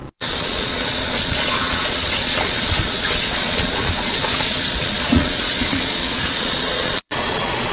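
Water running from a tap into a bowl of raw chicken pieces in a steel sink: a steady splashing hiss that cuts out twice for an instant.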